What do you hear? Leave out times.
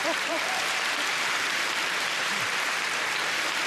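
Large theatre audience applauding.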